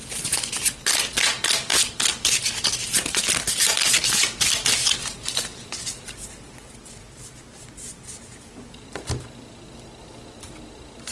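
A deck of tarot cards shuffled by hand: a rapid run of flicking card sounds for about five seconds, then it mostly stops, leaving only a few soft taps.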